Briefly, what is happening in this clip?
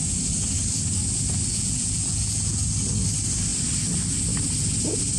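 Stray cat purring steadily while being stroked, a low continuous rumble, with a steady high-pitched hiss behind it.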